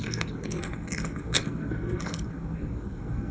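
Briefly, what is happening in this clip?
Miniature pinscher crunching dry kibble from a stainless steel bowl.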